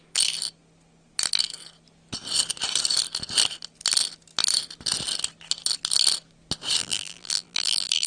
Sound effects > Human sounds and actions
Hair pins dropped in wooden bowl and mixed about.
Hairpins dropped in a wooden bowl and handled.
bobby, bobbypin, drop, dropped, hair, hairpin, jangle, metal, pin, rattle, tink